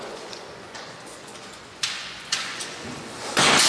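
Kendo bout on a wooden floor: two sharp knocks about two seconds in, then near the end a sudden loud clash of bamboo shinai and stamping feet as the fighters close in. A shouted kiai starts at the very end.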